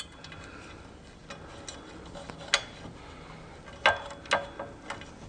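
A short bolt being threaded by hand into a steel TV-lift mounting bar: scattered small metal clicks and ticks, the loudest a pair about four seconds in.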